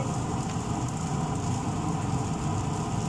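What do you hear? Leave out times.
Fried rice sizzling in a nonstick wok as a wooden spatula stirs and turns it, with scattered light clicks of the spatula against the pan, over a steady hum.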